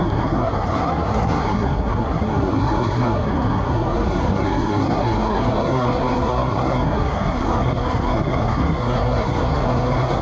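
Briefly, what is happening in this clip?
Dirt bike engine running at speed along a gravel track, heard from on board the bike.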